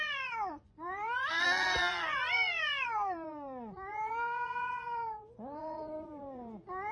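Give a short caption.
Cats yowling at each other in a face-off.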